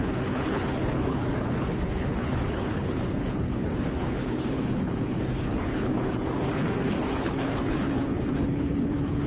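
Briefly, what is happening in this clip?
Motorcycle engine running at a steady cruising speed under heavy wind rush on the microphone; the engine note holds nearly level throughout.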